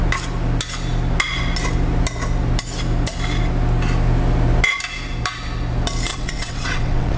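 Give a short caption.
Metal spoon scraping and clinking against a stainless steel pan as whole wheat pasta is stirred through the pan sauce and scraped out into a metal mixing bowl. Irregular clinks and scrapes.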